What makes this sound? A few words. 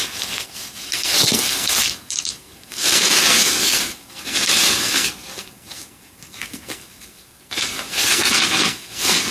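handling noise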